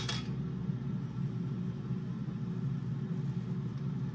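Steady low hum of an air fryer running, with one brief clink from a glass jar just after the start.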